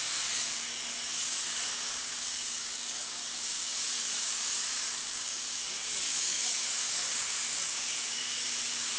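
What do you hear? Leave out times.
Probat G75 drum coffee roaster running: a steady low hum under a loud, even rushing noise that swells and eases a little but never stops.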